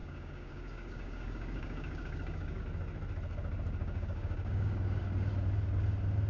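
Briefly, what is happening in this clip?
A tractor's diesel engine runs throughout, its loudness swelling and easing a few times.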